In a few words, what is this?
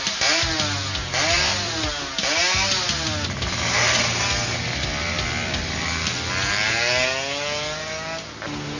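motorcycle engine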